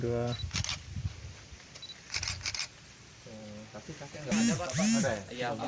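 A camera taking photos: a short high beep as it focuses, then a shutter click, then another beep and two quick clicks, amid people's voices.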